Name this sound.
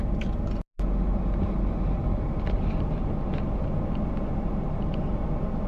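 car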